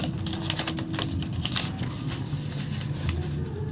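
A sheet of notebook paper rustling and crinkling as it is handled, with irregular light clicks and crackles.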